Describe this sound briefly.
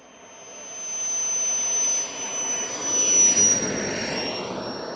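Jet Central Mammoth turbine of a radio-controlled Xtreme A.R.F. Vixen model jet.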